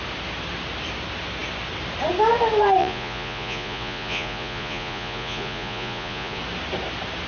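A single short, high-pitched vocal cry that rises and then falls in pitch, lasting under a second about two seconds in, over a steady background hiss.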